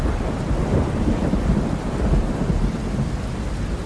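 Steady low rumbling with a hiss over it, like rolling thunder and rain; no distinct strikes or tones.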